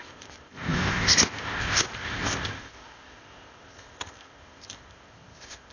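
Small scissors snipping stray yarn tails on a tufted wool rug's pile: a few sharp separate snips in the second half. Before them comes a louder noisy stretch of about two seconds as the rug is worked by hand.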